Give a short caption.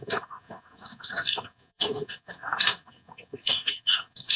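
Metal kitchen tongs clicking against a stainless steel stockpot and against each other while lifting shrimp out of the boil: a string of irregular sharp clicks.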